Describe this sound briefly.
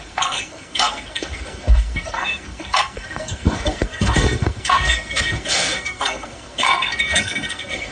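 Swinging pendulum wall clock ticking steadily, its movement and dial hanging at the bottom of the pendulum as the bob.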